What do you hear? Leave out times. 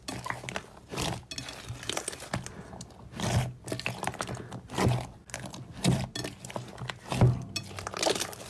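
Hands squishing and pressing slime.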